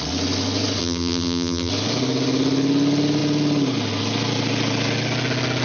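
Bigfoot monster truck's engine running under load as it paddles through a river, its big tyre treads churning water. The engine note rises about two seconds in and drops back about a second and a half later.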